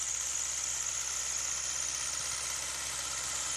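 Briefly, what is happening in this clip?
MTZ-82 tractor's four-cylinder diesel engine running steadily under load as it pulls a harrow cultivator.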